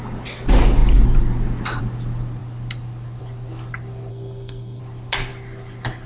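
Incidental sounds of a person signing: a dull thump about half a second in, where a hand or arm knocks the table or the microphone, then scattered light clicks and taps as the hands move and touch. A steady low electrical hum runs underneath.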